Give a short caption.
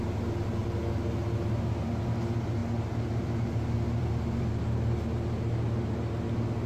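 Blue Star cold-room evaporator unit running, its two fans giving a steady low hum.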